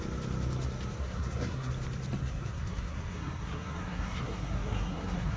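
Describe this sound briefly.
Road traffic noise.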